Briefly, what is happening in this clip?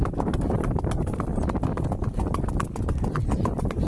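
Horse hooves clip-clopping on a dirt track, heard from the saddle: a rapid, continuous run of hoofbeats over a steady low rumble.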